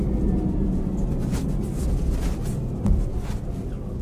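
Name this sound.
bus engine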